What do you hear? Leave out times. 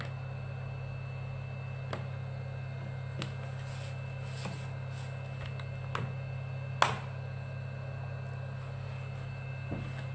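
Irregular sharp clicks and snaps, about a dozen, as a thin tool pries a Samsung Galaxy Tab 2 10.1's touch glass away from its plastic frame. A steady low hum runs underneath throughout.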